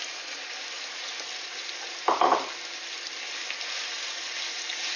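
Onion and grated carrot sizzling steadily as they fry in oil in a non-stick frying pan, stirred with a spatula, with a brief louder clatter about two seconds in.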